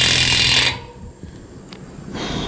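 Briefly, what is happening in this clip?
DeWalt 18 V XR half-inch cordless impact wrench hammering a tine nut tight on a fresh battery.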